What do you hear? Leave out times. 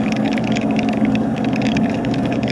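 Steady engine hum and road noise inside a moving car. Over it come bursts of light clicking rattles, which the driver puts down to the camera rattling on the rough road.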